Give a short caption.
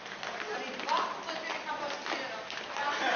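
Footsteps of a group of people walking and jogging on a concrete floor, many quick shoe taps and scuffs, with voices chattering underneath.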